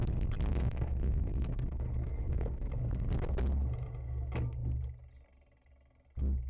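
Wind buffeting and rattling on a rider-mounted action camera as a cyclocross bike rides fast over rough, rutted grass, very loud and heavy in the low end. The noise drops off about four seconds in as the rider slows and dismounts, leaving two thumps, the louder one near the end, as the bike is carried up the steps.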